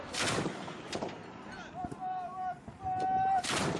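Heavy gun mounted on a pickup-truck technical firing: two loud single shots with a rolling echo, one just after the start and one near the end, and a sharper crack about a second in. Between the shots men give drawn-out shouts.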